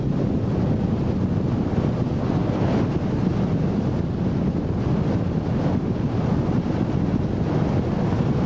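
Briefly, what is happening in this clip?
Ski boat's inboard engine accelerating hard from a start to pull a barefoot skier up on the boom.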